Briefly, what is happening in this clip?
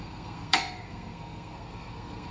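An engine running steadily.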